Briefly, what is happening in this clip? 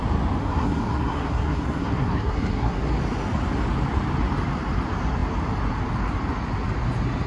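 City street traffic: cars passing on the road.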